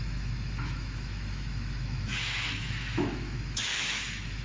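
Silicone rubber extrusion line running with a steady machine hum. About two seconds in, and again about four seconds in, there is a short, loud hiss.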